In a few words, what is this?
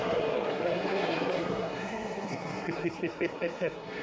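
car engine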